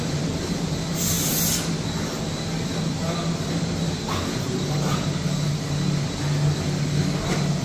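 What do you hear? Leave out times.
Steady low droning hum of gym background noise.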